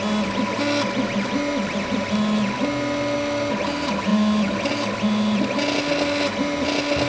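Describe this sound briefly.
Creality FDM 3D printer printing: its stepper motors hum in steady tones that jump between a few pitches as the print head changes direction, over a steady fan whine.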